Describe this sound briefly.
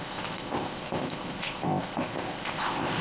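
Battered cauliflower florets deep-frying in hot oil in a metal kadai: a steady sizzle with small crackles.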